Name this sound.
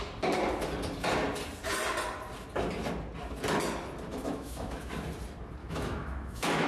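plastic film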